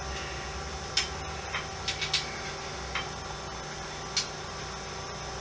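Scattered light metal clicks and taps as a bicycle front wheel's axle is worked into the fork dropouts, over a steady low hum.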